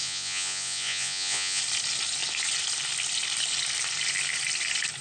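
Chunks of boiled green jackfruit sizzling and crackling steadily as they shallow-fry in hot oil in a nonstick wok, with a wooden spatula turning them.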